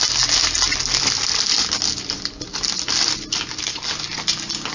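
A foil-lined snack chip bag crinkling as it is pulled open and handled, loudest over the first couple of seconds, then lighter rustling as a hand goes into it.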